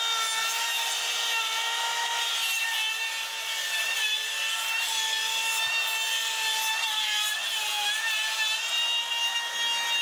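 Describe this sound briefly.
Makita 18V cordless trim router with a straight bit running at a steady high whine while it cuts a circular groove into solid wood, the bit chewing through the timber a few millimetres per pass as the router is swung around on a pivoting circle-cutting arm.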